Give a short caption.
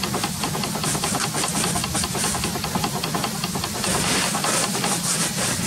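Soft pastel being worked over a primed board.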